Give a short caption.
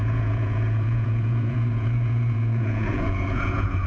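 Single-cylinder four-stroke Briggs & Stratton World Formula kart engine running hard, heard onboard. Its pitch rises and falls with the throttle through the corners and straights.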